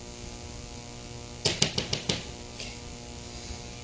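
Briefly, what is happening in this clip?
Steady, low electrical mains hum.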